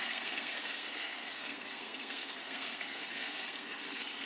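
Stick welding (SMAW) arc burning steadily on a 7018 electrode: an even, steady hiss.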